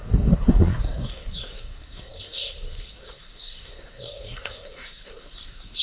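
Small birds chirping in short, high, falling notes, repeated every half second or so, over faint low cooing. A brief low rumble comes in the first second.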